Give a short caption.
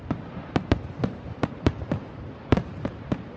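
Aerial fireworks display bursting.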